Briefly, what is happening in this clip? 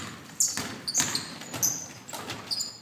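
Basketball play on a hardwood gym floor: sneakers squeaking in short high chirps, running footfalls and the ball bouncing.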